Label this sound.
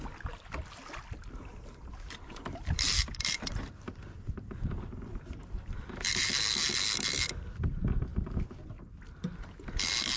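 fishing reel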